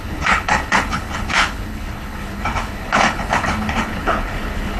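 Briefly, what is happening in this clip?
Kitchen knife chopping carrot on a plastic cutting board: irregular groups of sharp knocks with short pauses between them.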